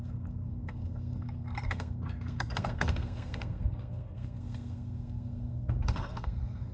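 Footsteps of a person walking, with a few crackly clusters of steps, over a steady low hum.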